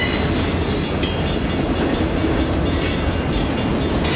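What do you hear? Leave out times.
Freight train boxcars and covered hopper cars rolling steadily past: a continuous rumble of steel wheels on rail with frequent clicks over the rail joints and on-and-off high-pitched wheel squeals.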